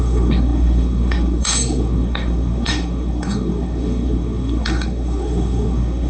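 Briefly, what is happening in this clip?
A metal spoon clinking and tapping against a glass measuring cup while honey is spooned in and the sauce mixture is stirred: scattered single clinks.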